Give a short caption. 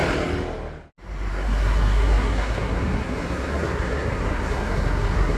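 Street traffic noise: cars passing.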